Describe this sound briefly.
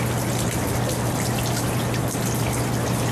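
Rain falling, with scattered drops ticking close by, over a steady low hum.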